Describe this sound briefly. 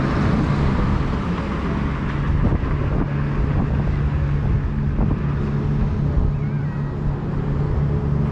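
Street traffic: a steady low engine hum from idling vehicles.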